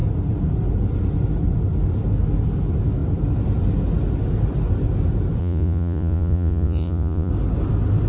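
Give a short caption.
Steady low rumble of a car driving at road speed, heard from inside the cabin: tyre and engine noise.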